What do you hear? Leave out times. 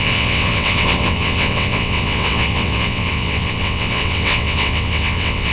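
Hummer rally-raid race truck's engine running under load, loud inside the cockpit while driving a dirt track.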